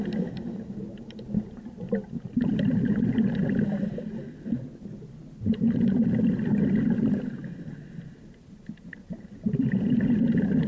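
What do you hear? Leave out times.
Scuba diving underwater: a diver's breathing through a regulator.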